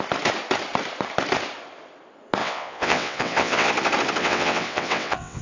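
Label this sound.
gunfire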